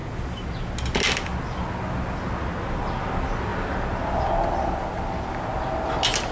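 Small hand tools handled on a workbench while marking a drill point on a metal jig plate: two short, sharp scratching clicks, the first about half a second in and the louder of the two, the second near the end. A low steady hum runs underneath.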